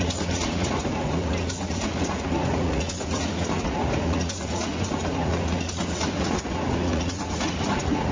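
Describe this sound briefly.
Punching-type charcoal briquette press running, its stamping mechanism clattering with a steady stream of quick knocks over a low steady hum.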